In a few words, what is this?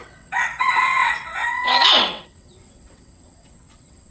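myna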